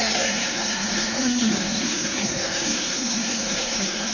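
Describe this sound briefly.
Foot-pedal toilet flush valve pressed by foot, releasing water that rushes steadily through the pipe into the bowl from a moment in.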